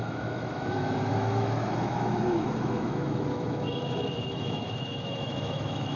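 Citroën 2CVs driving slowly past, their air-cooled flat-twin engines running steadily. A steady high-pitched tone comes in about halfway through and holds.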